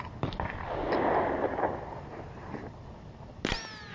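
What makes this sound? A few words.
rifle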